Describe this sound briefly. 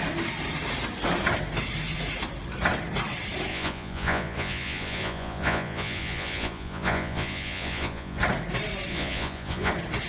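Automatic four-side-sealing packing machine for pregnancy test kits running.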